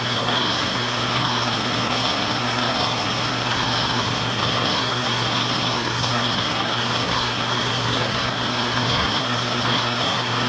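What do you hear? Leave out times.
A film projector running steadily: a constant motor hum with the whir of the film mechanism.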